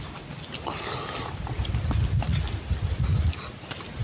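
Fingers mixing rice and pork curry on a steel plate: soft wet clicks and squishes, with a low rumble in the second half.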